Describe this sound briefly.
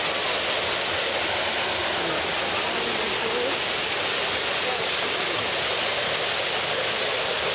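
Small garden waterfall pouring over rocks into a pond: a steady rush of falling, splashing water.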